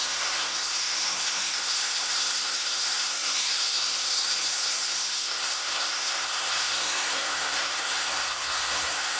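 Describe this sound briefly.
Table saw running, its circular blade cutting through an MDF board with a steady high whine over the noise of the cut.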